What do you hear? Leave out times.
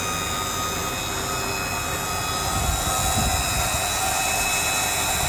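Liftmoore 3200REE electric truck crane running under power.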